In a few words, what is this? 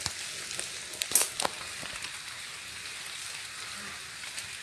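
footsteps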